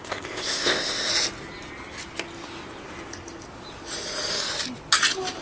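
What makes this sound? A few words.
blade scraping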